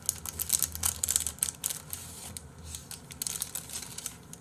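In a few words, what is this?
paper wrapper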